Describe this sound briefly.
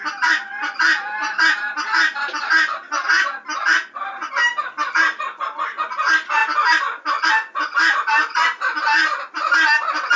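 A flock of helmeted guineafowl calling.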